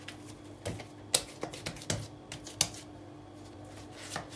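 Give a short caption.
Hands kneading and pressing a soft, nut-studded cookie dough on a granite countertop.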